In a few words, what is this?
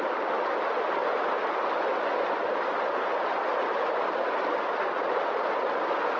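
stream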